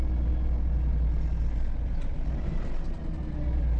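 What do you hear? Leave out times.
2002 Volvo B7RLE bus's inline-six diesel engine, heard from the rear of the cabin while driving, a deep steady rumble whose pitch rises and falls several times as the bus speeds up and slows through the gears.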